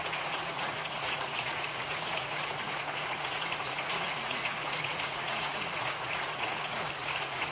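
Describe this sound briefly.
Audience applauding: dense, even clapping that holds steady, with a constant low hum underneath.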